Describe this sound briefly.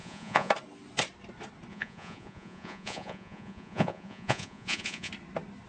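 Cut bell pepper and tomato pieces being picked out of a metal mesh strainer and set down on a foil-lined baking tray, giving irregular light taps, clinks and foil crinkles over a faint steady hum.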